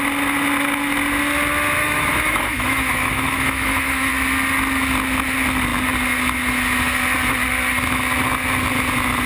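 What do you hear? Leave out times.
Formula BMW single-seater's 1.2-litre four-cylinder engine heard from the cockpit at racing speed. It holds a high steady pitch on a straight.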